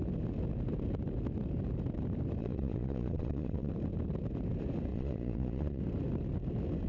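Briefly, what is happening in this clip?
Wind buffeting the microphone of an open-top Mazda MX-5 at speed, with its engine running underneath. The noise is loud, steady and deep throughout.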